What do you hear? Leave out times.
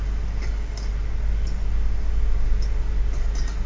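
Computer mouse clicking at irregular intervals, about nine soft single clicks and quick pairs, over a steady low electrical hum.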